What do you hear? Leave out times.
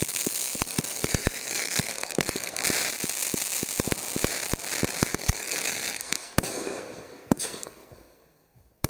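Consumer firework cake firing volley after volley: hissing tails, sharp pops and dense crackling from the bursting stars, broken by several short lulls.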